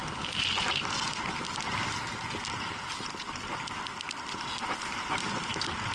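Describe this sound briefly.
Skis running through powder snow: a steady rushing hiss.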